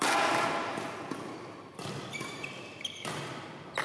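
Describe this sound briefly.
Badminton rally.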